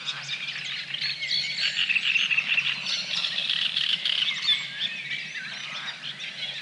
Zielonka Forest, Poland - Frog alarm - Trojanka Springs
early morning, peat-bog at Trojanka Springs; frogs get alarmed by an intruder and become really noisy; recorded with PCM-D100 and Clippy EM272 Stereo Microphones
powiat poznański, województwo wielkopolskie, Polska, 22 May 2021, 05:40